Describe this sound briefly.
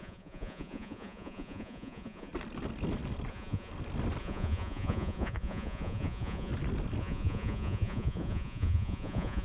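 Mountain bike rolling over a loose, stony dirt track: tyres crunching on gravel and the bike rattling with many small knocks.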